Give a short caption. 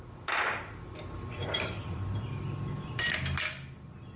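Steel tooling being handled and knocked against a metal lathe.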